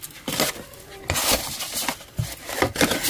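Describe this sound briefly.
Cardstock rustling as it is handled and folded, broken by a few sharp, loud snaps of a hand-held 1/8 inch hole punch punching through two layers of paper.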